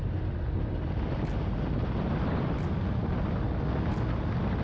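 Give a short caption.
Wind buffeting the microphone of a camera on a moving motorcycle, with engine and road noise beneath it, loud and steady.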